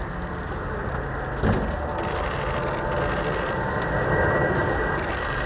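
Jet noise from the Airbus BelugaXL's twin Rolls-Royce Trent 700 turbofans as it flies past low and banking: a steady rushing noise, with a high fan whine coming in about four seconds in. A single sharp knock about one and a half seconds in.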